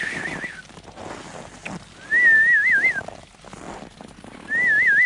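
A person whistling short warbling trills, calling the horses over: three trills, at the start, about two seconds in and near the end, each about a second long with the pitch wobbling quickly up and down.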